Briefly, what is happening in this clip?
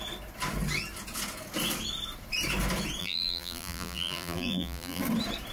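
Canaries chirping.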